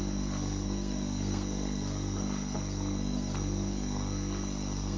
Maribor, Medvedova, Babica
night time at grandma house, fridge and clock sounds
Maribor, Slovenia, 20 November